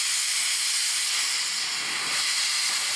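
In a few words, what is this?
steam locomotive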